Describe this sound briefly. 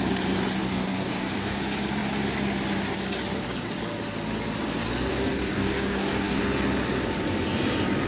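Heavy diesel engines of a Caterpillar D5K crawler bulldozer and a hydraulic excavator running under load, their engine notes shifting in pitch now and then as the machines work.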